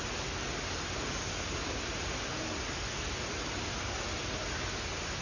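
Steady rush of running water spilling over rocks into a shallow pool, an even hiss with no breaks.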